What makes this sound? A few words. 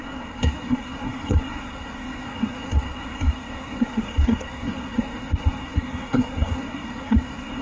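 mouse click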